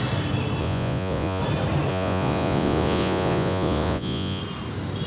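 City street traffic noise: a steady wash of passing vehicles and engines, cut off for an instant about three and a half seconds in.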